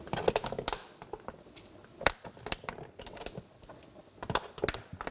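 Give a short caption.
Irregular clicks and knocks, with crinkling of a thin plastic tub, as minced raw meat is tipped and scraped out of the tub into a pot of cooked rice with a spoon.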